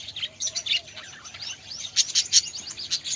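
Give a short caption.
A flock of budgerigars chirping and chattering in rapid, overlapping high notes, with a few lower whistled notes now and then.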